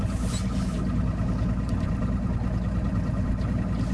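A boat motor running steadily as the boat is maneuvered into position to set anchor.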